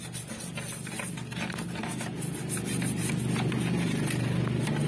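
Toothbrush scrubbing inside a petrol-soaked plastic throttle body, giving short scrapes and clicks. Under it a steady vehicle engine hum runs throughout and grows louder in the second half.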